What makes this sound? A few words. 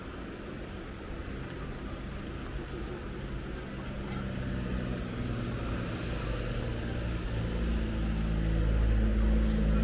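vehicle engine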